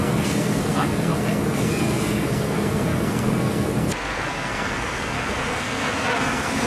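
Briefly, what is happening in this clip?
City buses running and idling in street traffic, with the voices of people around them.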